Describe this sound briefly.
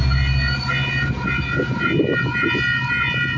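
Metrolink EMD F125 diesel locomotive, with its Caterpillar V20 engine, pushing its train away from the platform: a steady low engine hum with rail and wheel noise, slowly fading as it pulls away.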